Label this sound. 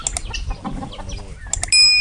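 chicken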